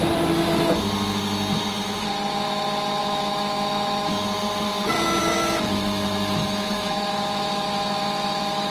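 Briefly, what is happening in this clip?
Telion Rock V3.0a 3D printer's stepper motors whining as the print head moves from point to point over the bed during automatic bed mapping.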